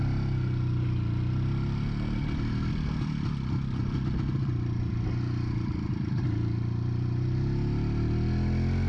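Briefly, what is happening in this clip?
Izh Planeta 4's single-cylinder two-stroke engine running, its pitch rising and falling with the throttle.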